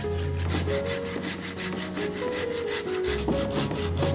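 Hand saw cutting through a log, in fast, even back-and-forth strokes.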